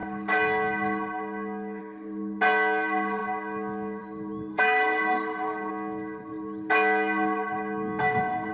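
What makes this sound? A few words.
church bell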